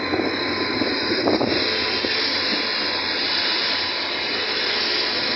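Steady rushing noise of a moving vehicle, with a brief louder knock about a second in.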